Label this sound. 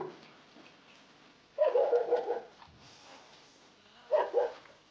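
dog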